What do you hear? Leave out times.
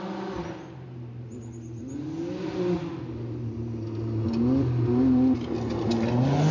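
Rally car engines revving hard on a gravel stage, the pitch rising and falling again and again with throttle lifts and gear changes.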